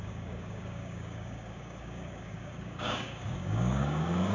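Off-road 4x4's engine idling, then revving up with a rising pitch about three and a half seconds in, with a brief sharp noise just before.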